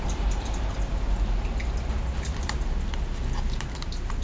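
Laminated tarot cards being handled and slid from the front of the stack to the back, giving a few scattered light clicks and taps over a low steady hum.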